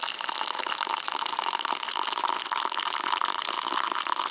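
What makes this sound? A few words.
water pouring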